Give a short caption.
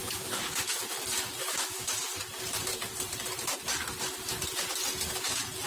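Fishing boat under way at sea: a steady low engine hum under a rushing noise of wind and spray, with frequent short clicks and knocks.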